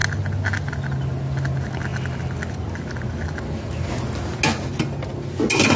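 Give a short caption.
Small metallic clicks and scrapes of a soldering iron tip being worked over a circuit board, over a steady low hum.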